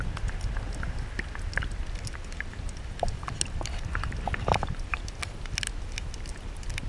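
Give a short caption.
Sound picked up with the camera held underwater in shallow river water: a steady muffled low rumble of moving water, with many scattered sharp clicks and crackles throughout.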